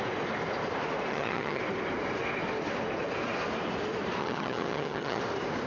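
Freight train's container well wagons rolling past, a steady noise of steel wheels on rail.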